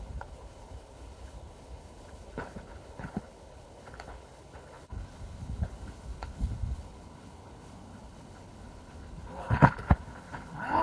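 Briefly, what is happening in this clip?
Low wind rumble on the microphone.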